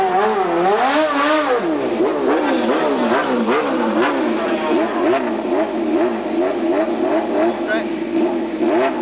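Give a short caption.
Motorcycle engines at a sprint start line. The throttle is blipped.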